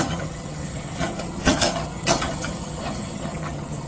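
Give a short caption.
Diesel engines of a JCB backhoe loader and a Swaraj tractor running steadily, with sharp knocks and clanks from the backhoe's bucket and arm as it digs into the soil.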